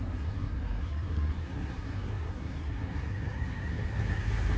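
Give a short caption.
Diesel-electric locomotive D19E approaching.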